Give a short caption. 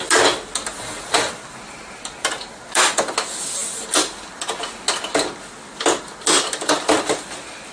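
Plastic retaining clips on an LG LC320WXN LCD panel's plastic frame clicking and snapping as they are prised open one after another with a plastic pry tool.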